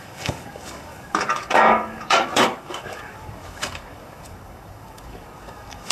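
Thin carbon-steel oven trays clattering and ringing as they are picked up and knocked together, loudest about one and a half seconds in. A single sharp metal clank follows near the end.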